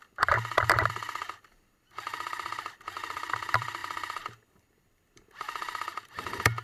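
Airsoft LSW electric replica firing a series of full-auto bursts, about five, each half a second to a second and a half long, with a rapid even rattle of shots over the motor and gearbox whine. Two sharp cracks come near the end.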